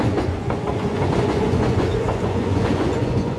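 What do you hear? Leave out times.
Kintetsu electric train running past on the Minami-Osaka Line.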